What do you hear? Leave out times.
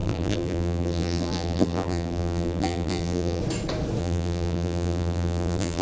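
Steady low din of a small eatery.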